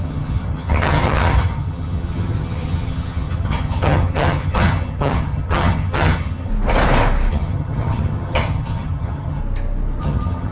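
Sharp knocks and rattles from the side frame and fittings of a curtain-sided trailer being handled. One comes early, then a quick run of about seven in the middle and one more later, over a steady low hum.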